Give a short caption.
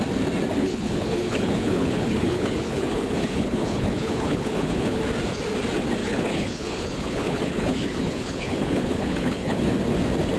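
Freight train cars rolling past at close range: steady, loud noise of steel wheels on rail, clicking over the rail joints.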